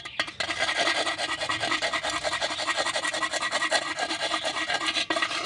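A metal rod scraping rapidly around the rim of a hole in an unglazed clay pot, grinding the edge round. A couple of light taps come first, then a fast, continuous rasping starts about half a second in and stops near the end.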